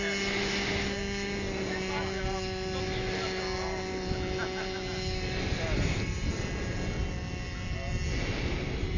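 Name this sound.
model aircraft engine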